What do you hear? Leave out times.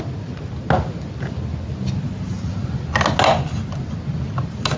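Plastic Lego Duplo blocks and marble-run track pieces clicked and knocked into place on a baseplate, in scattered single clicks.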